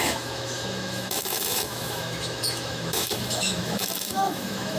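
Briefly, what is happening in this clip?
Stick welding arc on a steel wire grill: short bursts of crackling and sizzling as the arc is struck and held for a moment, several times, over a steady low hum.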